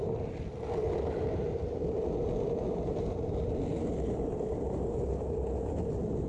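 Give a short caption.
Skateboard's 64 mm urethane wheels rolling fast down an asphalt street: a steady rumble with a constant hum running under it.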